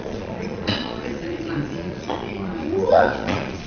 The View is a relatively new building on Teignmouth sea front. The accousics are quite soft as there are sofas and easy chairs in the cafe. Recorded on a Zoom H5.
Teignmouth, UK, 8 September 2017